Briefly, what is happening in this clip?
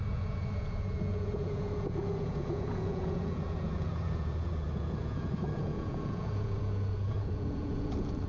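Honda ST1300 Pan European's V4 engine running under way, with rushing wind and road noise. The engine's pitch rises and falls with the throttle and gear changes.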